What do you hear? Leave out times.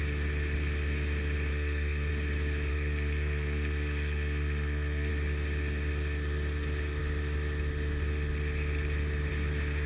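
Sea Ray Sea Rayder jet boat's two-stroke engine running steadily at an even cruising speed, its pitch holding level throughout.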